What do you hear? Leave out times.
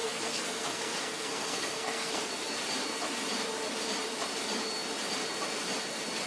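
Roland 200 sheetfed offset printing press running: a steady mechanical clatter with a constant hum and a thin high whine over it.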